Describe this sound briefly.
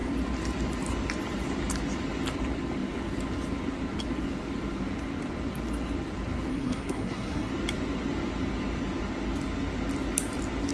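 A caracal eating raw salmon: wet chewing and licking sounds, with scattered small clicks, over a steady low background hum.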